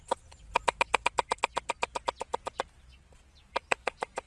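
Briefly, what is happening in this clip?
Cleaver chopping spring onions and garlic on a wooden chopping board: quick, regular knocks of the blade on the wood, in runs with pauses.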